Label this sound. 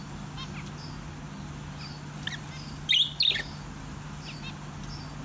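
finch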